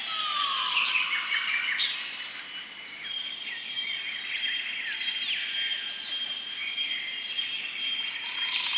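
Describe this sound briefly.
Mixed wild birdsong: several birds chirping and whistling over one another above a steady thin high tone.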